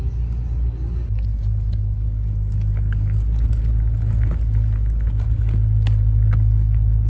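Folding wagon's wheels rolling over a park path: a steady low rumble that grows a little louder partway through, with scattered small clicks and rattles.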